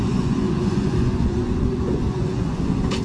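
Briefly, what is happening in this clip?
Heavy diesel engines of excavators and a dump truck running steadily, with a few sharp clatters of river rock dropping from an excavator bucket into the dump truck's steel bed.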